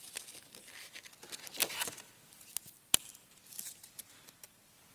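Communion bread and altar vessels being handled: scattered faint clicks and rustles, with one sharp click about three seconds in.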